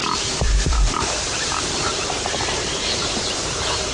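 Wild boar grunting: two short, low grunts close together about half a second in, over scattered short high chirps in the background.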